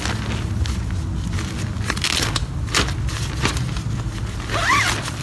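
Nylon tent rain fly rustling and crinkling as its door flap is rolled up, with a couple of short ripping rasps about two and two and a half seconds in from its Velcro tabs.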